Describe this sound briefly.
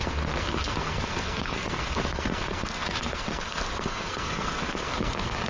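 Heavy rain falling steadily.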